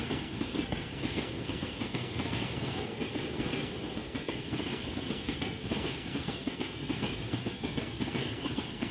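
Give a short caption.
Freight train of rail tank wagons passing at speed close by, a loud, steady rush of rolling noise with wheels clattering over the rail joints.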